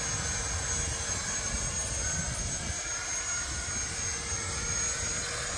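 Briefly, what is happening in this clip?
Twin 90 mm Vasa electric ducted fans of an RC F-35B VTOL model hovering: a steady high whine made of several held tones. Under it is a gusty low rumble of wind buffeting the microphone.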